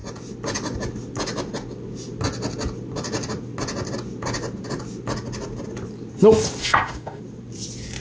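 A coin scraping the coating off a scratch-off lottery ticket in quiet, repeated short strokes, roughly two a second.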